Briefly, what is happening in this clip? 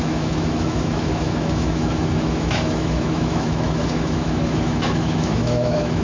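Butter sizzling and bubbling on a hot flat griddle, a steady crackle with a low hum underneath and a few sharp ticks.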